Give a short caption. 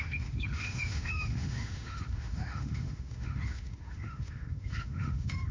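Waterfowl calling at the water's edge: a string of short pitched calls, some gliding up or down early on and quicker, shorter notes later.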